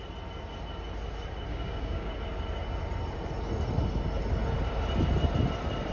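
A GBRf Class 66 diesel locomotive (EMD two-stroke V12) and its Drax biomass hopper wagons passing close by, a heavy rumble of wheels on rail with a thin steady high whine. The rumble builds to its loudest about three and a half to five and a half seconds in.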